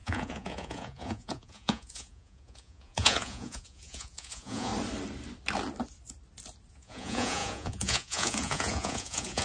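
Clear plastic shrink-wrap being torn open and peeled off a box, crinkling in irregular bursts with sharp clicks.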